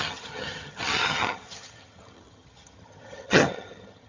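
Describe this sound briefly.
Chalk scratching on a blackboard.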